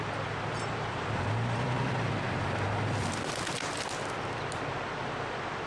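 Toyota Tacoma pickup's engine running at low speed as the truck creeps forward, swelling for a couple of seconds about one and a half seconds in. A quick cluster of sharp clicks and knocks comes about three and a half seconds in.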